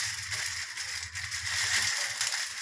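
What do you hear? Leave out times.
A clear plastic packet crinkling and rustling as it is handled and opened, with the small metal bracket and screws inside clinking against each other.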